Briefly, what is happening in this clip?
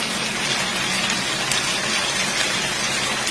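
Slices of pork belly sizzling in a grill pan, a steady hiss that eases slowly.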